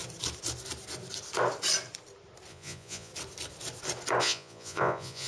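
A kitchen knife slicing strips of rind off a pineapple, the blade rasping through the tough skin and tapping the cutting board. There are many short scrapes, with the loudest strokes a little under two seconds in and twice near the end.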